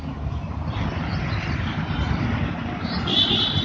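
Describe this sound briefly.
Outdoor ambience of distant road traffic.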